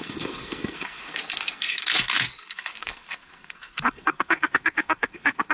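Rustling and clicks of shotgun shells being handled in a bag, then, about three and a half seconds in, a fast, even run of quacks, about ten a second, blown on a duck call to bring in ducks.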